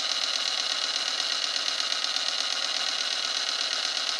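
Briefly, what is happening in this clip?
A few metal clicks as the lever arm of an oil-film friction tester is set.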